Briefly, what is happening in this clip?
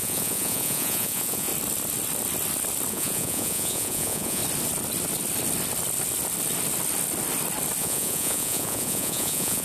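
Motorcycle riding at a steady speed: engine running under a steady rush of wind over the microphone.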